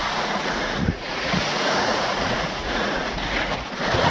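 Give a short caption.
Skis hissing and scraping over soft, heavy spring snow, the noise swelling and fading with each turn, with wind buffeting the helmet camera's microphone.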